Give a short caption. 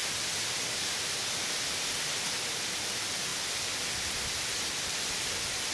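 Heavy wind-driven rain of a hurricane, a steady even hiss.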